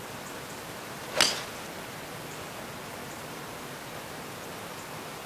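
A six iron striking a golf ball on a tee shot: a single sharp click just under one and a half seconds in.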